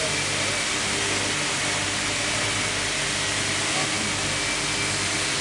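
Oil-sealed vacuum pump running steadily, a constant hum under a hiss, as it pulls a vacuum down on the sleeve.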